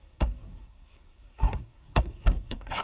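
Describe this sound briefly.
A run of sharp clicks and knocks.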